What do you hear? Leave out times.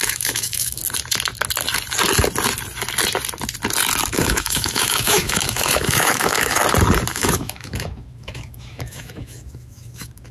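Foil wrapper of a 2014 Topps football card pack crinkling and tearing as it is ripped open by hand, with many sharp crackles.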